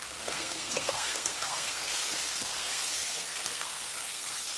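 Oil sizzling steadily in a kadai as ground spice pastes are stir-fried with onions, tomatoes and goat fat, with a few light scrapes of the spatula against the pan.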